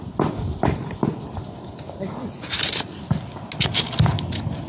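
A string of short, uneven thuds and scuffs, typical of footsteps on a dirt path and grass heard through a handheld phone's microphone, with a brief rustle about two and a half seconds in.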